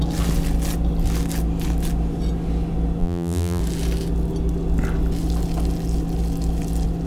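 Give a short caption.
Wet squishing of raw ground meat mixed with chopped onion and parsley as hands knead it and roll it into balls, in short irregular squelches.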